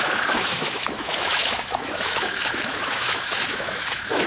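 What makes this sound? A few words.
wading footsteps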